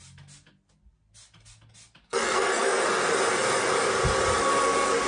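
Handheld hair dryer switched on about one and a half seconds in and running steadily, blowing on wet hair. A few soft rustles and handling noises come just before it starts.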